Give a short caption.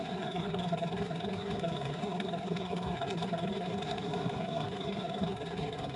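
Boat motor running steadily, a constant hum with no change in pitch or loudness.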